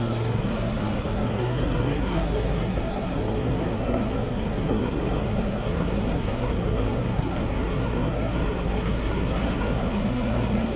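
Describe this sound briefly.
Motorcycle engine running at steady cruising revs under way, with wind and road noise. Its pitch creeps slowly upward over the stretch.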